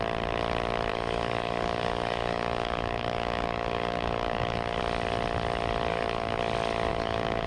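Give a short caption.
Honda GX160 single-cylinder engine on a minibike running at speed, its pitch held nearly steady.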